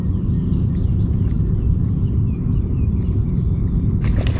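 A songbird sings a quick run of high, descending chirps, with a few fainter ones later, over a low steady rumble. About four seconds in comes a brief splashing burst.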